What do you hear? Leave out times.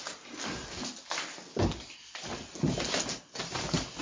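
Footsteps crunching and scuffing over broken glass and plaster rubble, with scattered knocks and clatters of loose debris.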